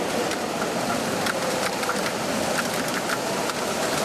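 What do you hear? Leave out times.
Heavy downpour of large raindrops, a steady rush of rain dotted with many sharp ticks of drops striking.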